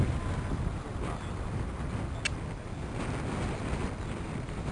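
Wind buffeting the microphone in an irregular low rumble, with a gathered crowd faintly audible underneath and a single brief sharp click about two and a half seconds in.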